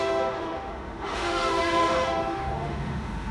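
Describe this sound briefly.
CSX freight train approaching a grade crossing, its locomotive air horn sounding the crossing signal of four blasts (long, long, short, long) and growing louder.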